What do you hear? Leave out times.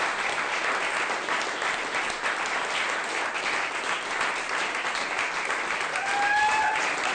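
Audience applauding steadily, with two brief high calls cutting through.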